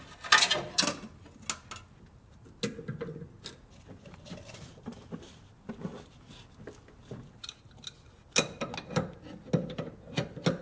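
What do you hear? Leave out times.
Hand tools and metal car parts clinking, clanking and rattling in irregular bursts as a tie rod is being worked on.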